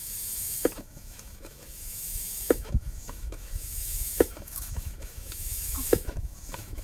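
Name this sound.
air pump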